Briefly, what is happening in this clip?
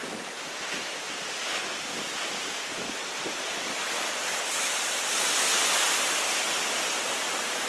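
Heavy ocean surf from a typhoon swell, breaking and rushing, with wind buffeting the microphone.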